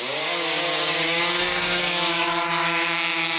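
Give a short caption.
Racing scooter engines revving at a drag-race start line, their pitch wavering up and down as the throttles are blipped.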